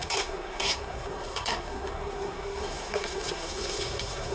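Silicone spatula scraping and knocking against a nonstick frying pan a few times, stirring sliced garlic in hot oil, over a steady hum.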